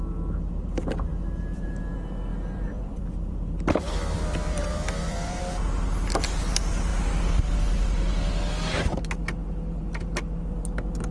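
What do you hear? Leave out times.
Mercedes-AMG GT C's 4.0-litre twin-turbo V8 idling steadily, heard from inside the cabin.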